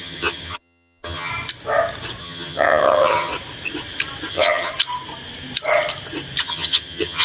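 Eating sounds: several wet slurps of glass noodles drawn in with chopsticks and chewing, with many sharp mouth clicks. A half-second dropout to silence about half a second in.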